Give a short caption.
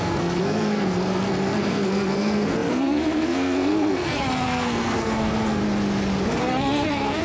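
Crosskart engine heard close up from an onboard camera, its pitch repeatedly climbing and dropping as the kart accelerates and slows through the turns of a grass and dirt track.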